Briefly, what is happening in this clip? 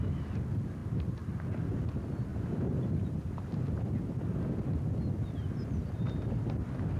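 Wind buffeting the camcorder microphone in a steady low rumble, with a few sharp thumps of a soccer ball being kicked.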